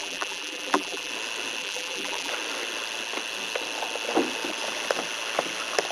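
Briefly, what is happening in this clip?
Scattered splashes and knocks of water and canoe hull as people wade in shallows and tip a swamped canoe to empty it, over a steady hiss.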